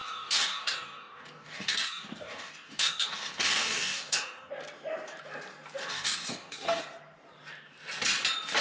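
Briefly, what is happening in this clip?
Metal wire-panel gate being handled and fitted onto its hinges: irregular clanks, scrapes and rattles of metal.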